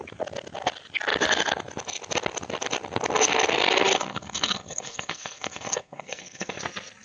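Rustling, crackling noise picked up by a Bluetooth headset microphone and passed through call audio. It comes in irregular bursts, loudest about a third and half of the way in, and cuts out almost completely in between.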